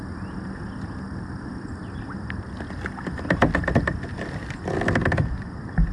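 A hooked bass thrashing and splashing at the water's surface beside a fishing kayak as it is brought to the boat: a run of sharp splashes starting about two and a half seconds in, a second dense burst near the end, then a low thump.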